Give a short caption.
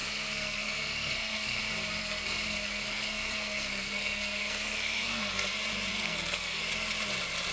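Electric mixer grinder running at full speed, grinding ginger, garlic and onion with a little water into a paste. Its motor pitch wavers as the load shifts.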